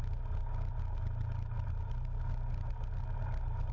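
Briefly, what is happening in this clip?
Polaris RZR side-by-side running along a rough dirt trail, its engine giving a heavy low rumble that swells and dips with the throttle.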